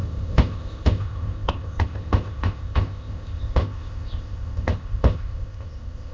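A cleaver chopping roast meat on a wooden block: a dozen or so sharp, irregular chops, about two a second, over a steady low rumble.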